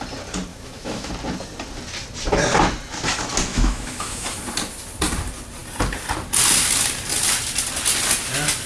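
Cardboard shoeboxes being handled and opened, with scattered knocks and thumps, the loudest about two and a half seconds in. From about six and a half seconds in comes a steady crinkling and rustling of tissue paper as a sneaker is unwrapped from its box.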